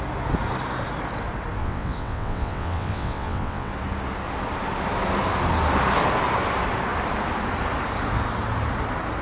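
Outdoor street noise picked up by a hand-held phone while walking, with low rumble from the microphone being carried. About five and a half seconds in, a broad whoosh of noise rises and fades, as of something passing.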